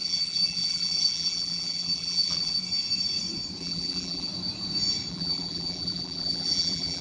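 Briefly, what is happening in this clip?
EU07 electric locomotive hauling a passenger train with its brakes not released: dragging brake shoes make a steady high-pitched squeal on the wheels.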